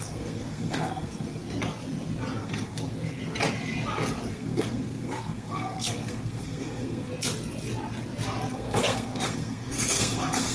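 Close-miked eating sounds of hand-eaten fried chicken and rice: chewing, lip smacks and fingers picking at the plate, heard as irregular small clicks and crackles over a steady low hum.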